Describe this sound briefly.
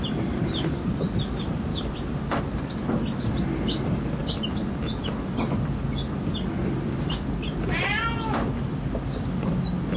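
Baby chicks peeping.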